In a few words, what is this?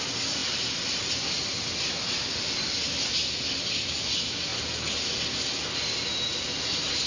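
air blow gun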